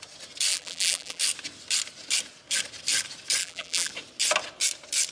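A hose clamp on a diesel fuel filter's inlet line being loosened with a hand tool, giving a short rasping click with each stroke, about two to three a second.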